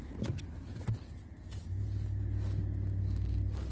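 Paperback books knocked and slid into place on the wooden shelf of a little free library: a few soft knocks, the sharpest about a second in. From about two seconds in, a low steady hum sets in underneath.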